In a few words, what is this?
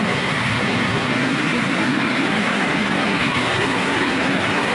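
freight train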